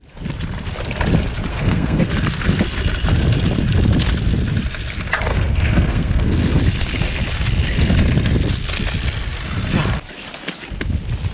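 Mountain bike rattling and clattering over a rough trail, with wind buffeting the microphone as a low rumble; the rumble drops away briefly near the end.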